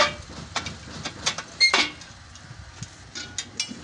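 Irregular metallic clinks and taps of bolts, washers and a spanner being handled against a steel battery rack during assembly. The two loudest clanks come just after the start and about two seconds in, the second with a short ring.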